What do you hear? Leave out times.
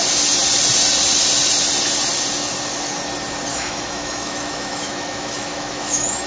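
Dental handpiece with a round bur cutting into a plastic typodont tooth: two spells of high, hissing whine whose pitch wavers and glides as the bur is pressed and eased off, over a steady low hum.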